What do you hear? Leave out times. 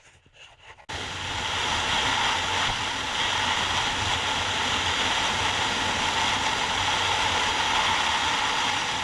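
Yamaha MT-03's parallel-twin engine running steadily at highway cruising speed under heavy, even wind rush over the rider's camera.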